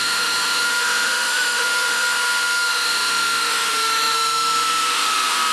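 Small combat robot's drive motors spinning its wheels, with a steady whine that sinks slightly in pitch as the elevon mix percentage on the transmitter is turned down.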